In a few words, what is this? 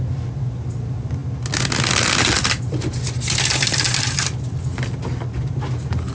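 playing cards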